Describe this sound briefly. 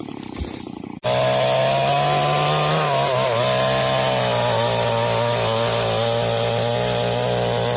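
Small two-stroke New Paxton chainsaw cutting through a jengkol tree trunk.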